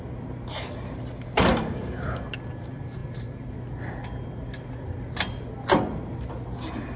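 Gym cable machine clanking: two sharp knocks about four seconds apart, with a smaller one just before the second, as the bar is worked. A steady low hum runs underneath.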